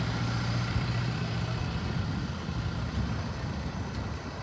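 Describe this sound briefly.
Miniature diesel locomotive's engine running as it pulls away along the track, fading steadily into the distance.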